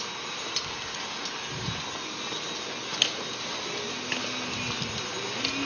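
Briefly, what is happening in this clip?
Steady background hiss in a large room, with scattered light clicks and taps.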